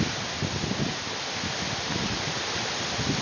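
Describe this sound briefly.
Makhuntseti waterfall: a steady rush of water falling over rock onto boulders, with uneven low rumbling underneath.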